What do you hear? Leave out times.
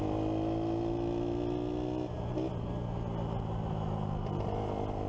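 1984 Kawasaki KLT110 three-wheeler's small four-stroke single-cylinder engine running under way, its pitch climbing and dropping back several times as it is revved and shifted through the gears.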